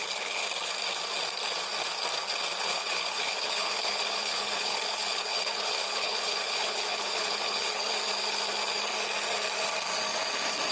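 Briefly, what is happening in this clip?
Countertop blender running continuously, grinding green chillies, shallots, garlic and fried dried shrimp with a little water into a paste.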